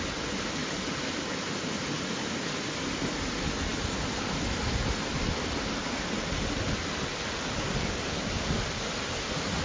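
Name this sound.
waterfall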